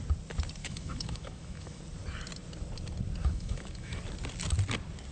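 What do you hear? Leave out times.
Irregular knocks, clicks and scrapes of a tree climber's gear and boots against a palm trunk, over a constant low rumble.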